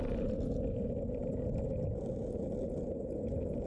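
Skateboard wheels rolling steadily over an asphalt path, a constant loud rumble.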